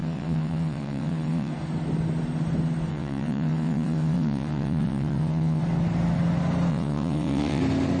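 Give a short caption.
Transport for Wales Class 170 Turbostar diesel multiple unit going by. Its underfloor diesel engines hum a steady low note that grows louder.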